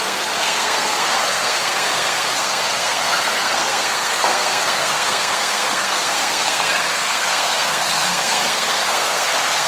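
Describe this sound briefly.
Artificial rain from an overhead rig falling onto a flooded floor.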